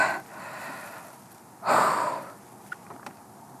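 A cyclist breathing hard after an all-out time-trial effort: a heavy breath out at the start and a louder gasping exhale about two seconds in. Two faint clicks come near the end.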